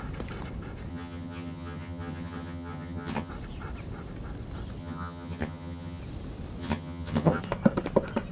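A wolf-like dog panting steadily. About a second and a half before the end, its paws start tapping sharply and quickly on wooden floorboards as it trots off.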